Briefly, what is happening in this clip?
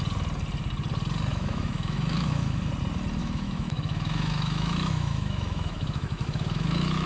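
Motorcycle engine running in low gear while the bike is ridden through slippery mud, its note rising and falling several times with the throttle.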